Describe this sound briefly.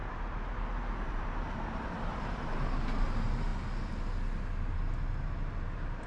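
Road traffic.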